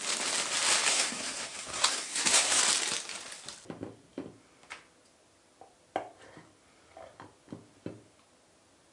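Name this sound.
running water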